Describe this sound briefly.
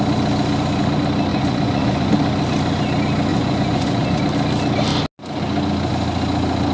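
A vehicle's engine idling steadily.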